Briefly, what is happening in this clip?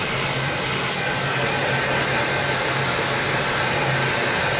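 A few light knocks.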